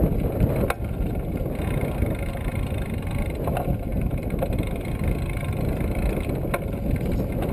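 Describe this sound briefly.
Trail-a-bike rolling along, heard from a camera on its handlebars: a steady low rush of wind and road noise with frequent rattles and knocks from the bike.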